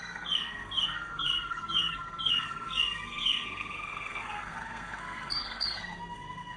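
Canaries singing: a run of bright, falling notes about two a second over a lower, steady trill. A buzzing roll and two sharp high notes follow, then a lower, bubbling trill near the end.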